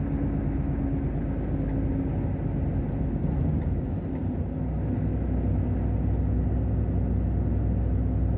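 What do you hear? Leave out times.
Steady engine and road noise heard from inside a vehicle's cab while cruising on a highway, with a constant low drone.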